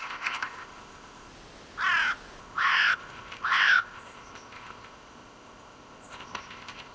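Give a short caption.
Wild birds calling.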